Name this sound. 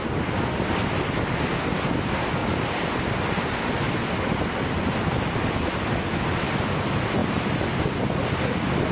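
wind and water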